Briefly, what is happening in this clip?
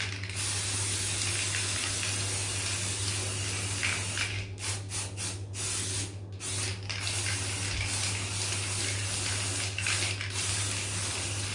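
Aerosol spray-paint can spraying black paint onto a glass panel.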